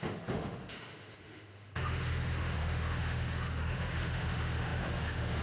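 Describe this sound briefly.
Heavy diesel machinery running.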